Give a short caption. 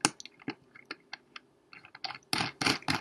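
Light, irregular clicks and metallic ticks of a Mutation X V2 rebuildable dripping atomizer being screwed onto a Snow Wolf 200 box mod's threaded connector.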